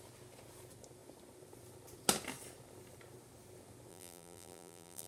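Steady low hum of room tone, with one sharp click about two seconds in and a few faint ticks.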